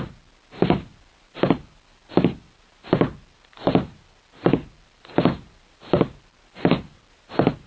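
Steady percussion beat of short double knocks, about four every three seconds, with dead silence between them.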